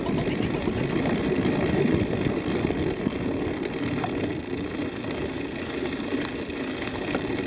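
Small motorcycle engine running as the bike rides along a bumpy dirt trail, a rough steady drone.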